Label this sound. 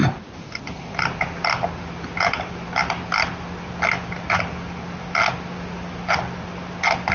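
keyboard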